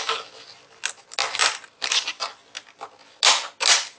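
Plastic keyboard cover strip of a laptop being pried up by hand, its clips snapping loose in a string of sharp, irregular clicks and crackles, loudest about three and a half seconds in.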